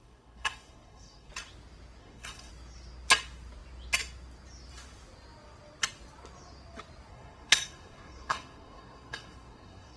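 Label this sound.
hoe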